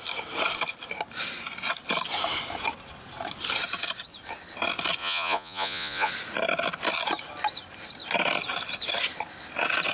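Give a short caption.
Lionsteel SR-1 knife with a D2 steel blade cutting into a wooden bar, the wood cracking and splitting as the blade is pressed and levered to tear chips out of the notch. The crackling and snapping come in uneven runs of strokes with short pauses between them.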